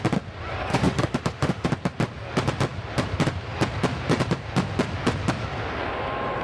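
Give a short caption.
Fireworks display barrage.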